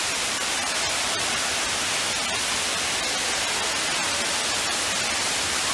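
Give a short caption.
Steady rushing of falling water: an even, unbroken hiss that holds the same level throughout.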